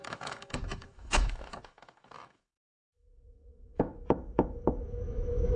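A string of sharp knocks and thuds, broken by a brief dead silence about halfway through; after it a faint steady tone sits under further knocks, about three a second.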